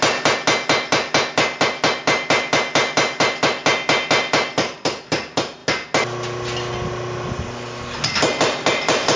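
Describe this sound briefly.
Homemade motor-driven power hammer.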